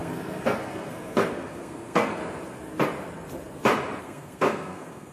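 Thermal paper roll making machine running its automatic cutting cycle: a sharp knock about every 0.8 s, seven in all, over a steady machine hum that dies away.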